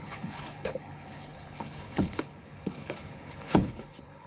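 Plywood false-tailgate panel knocking against the pickup's bed and tailgate as it is worked into place by hand: a few scattered knocks, the loudest late on, over a faint steady hum.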